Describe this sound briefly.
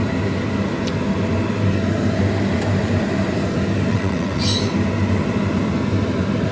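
Pot of chicken sotanghon soup boiling, with a steady mechanical hum underneath and a few short high-pitched blips scattered throughout.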